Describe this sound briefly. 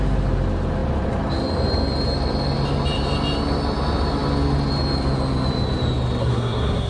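Side-by-side utility vehicle's engine droning steadily, heard inside its cab with tyre and road noise.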